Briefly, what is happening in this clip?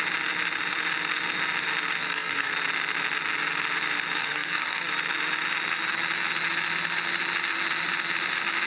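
DJI Flame Wheel quadcopter's motors and propellers humming steadily, heard through the GoPro mounted on the craft, over a constant hiss of rushing air. The hum's pitch drifts up and down a little as the throttle changes.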